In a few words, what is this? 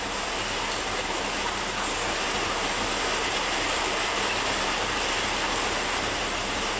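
cutlery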